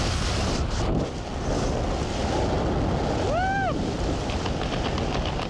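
Loud rushing wind on the camera microphone during a tandem skydive's freefall, dipping a little just over half a second in. Near the middle a person gives one short whoop that rises and falls in pitch.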